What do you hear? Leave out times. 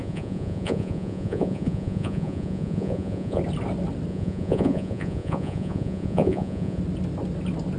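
Small fishing boat sitting on the water.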